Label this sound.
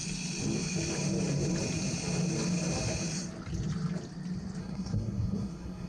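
water tap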